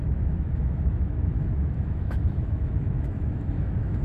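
Steady low rumble of distant road and airport traffic heard from a high rooftop, with two faint clicks about two and three seconds in.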